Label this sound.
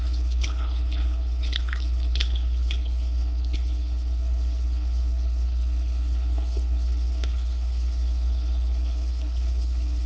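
chewing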